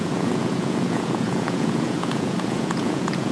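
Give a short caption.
Young kitten purring steadily and faintly while suckling on a human finger, with faint irregular clicks from the sucking.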